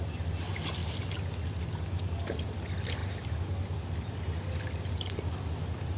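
Wet cast net being hauled in through shallow pond water, with faint trickling and small splashes and clicks. A steady low hum runs underneath.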